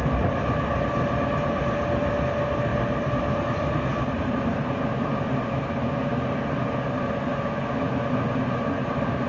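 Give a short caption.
EN57 electric multiple unit running at speed, heard from inside the carriage: a steady rumble of wheels on track with a steady whine.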